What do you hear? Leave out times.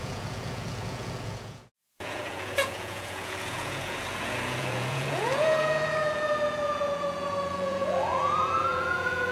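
Fire apparatus diesel engine running with a steady low rumble.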